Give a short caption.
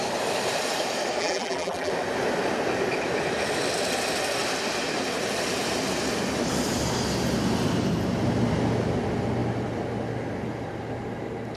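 Class 37 diesel locomotives with English Electric V12 engines passing with a train of test coaches.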